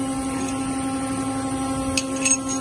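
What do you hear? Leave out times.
Steady electrical hum made of several held tones that never change.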